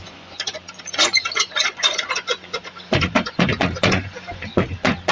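A hand knocking repeatedly on a wooden panelled door, in short irregular runs of knocks, louder about three and five seconds in.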